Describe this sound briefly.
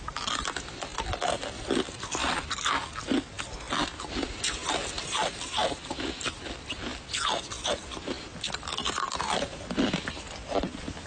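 Icicles being bitten and chewed: a dense, irregular run of sharp crunches and cracks as hard ice breaks between the teeth.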